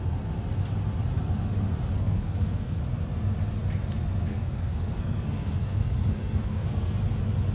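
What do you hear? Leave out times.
Steady low rumble of road and engine noise inside a moving car's cabin, picked up by a phone.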